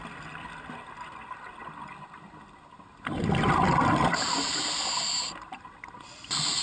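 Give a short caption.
Scuba diver breathing underwater through an open-circuit regulator.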